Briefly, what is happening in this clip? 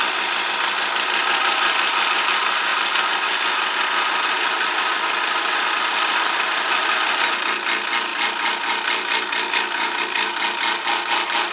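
Benchtop scroll saw starting up and running steadily, its reciprocating blade cutting the outer edge of wooden letters.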